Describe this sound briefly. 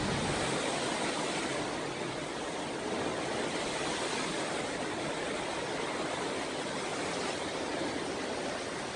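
Steady storm noise of hurricane wind and moving floodwater, a continuous rushing hiss.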